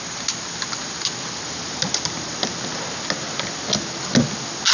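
Light scattered clicks and taps of a screwdriver working at plastic roof trim. Near the end, a small electric screwdriver motor starts suddenly and runs with a steady whine.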